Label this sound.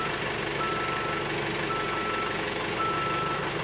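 backup alarm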